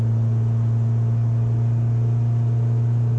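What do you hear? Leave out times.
Polaris Slingshot's four-cylinder engine running at a steady cruise as the open three-wheeler is driven, a constant low drone that holds nearly the same pitch throughout.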